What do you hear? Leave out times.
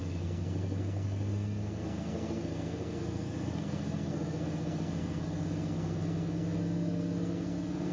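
Camaro's 376-cubic-inch LSX V8 on a chassis dyno, exhaust closed through a MagnaFlow muffler. It runs steadily at low revs.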